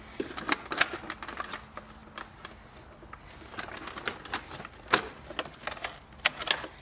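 Irregular clicks, taps and knocks of plastic interior trim being handled and fitted back into place on a C5 Corvette's centre console, with a few louder snaps.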